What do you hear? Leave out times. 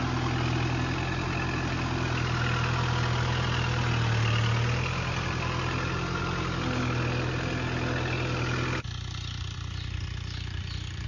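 Kubota tractor's diesel engine running steadily, heard from the driver's seat.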